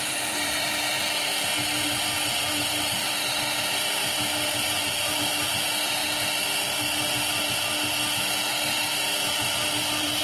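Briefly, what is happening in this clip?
CNC router spindle running at speed with a V-bit carving into an MDF board: a steady whine with the rasp of the bit cutting.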